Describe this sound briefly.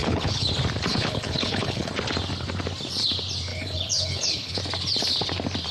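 Zebras, an adult and a foal, galloping on dry dirt.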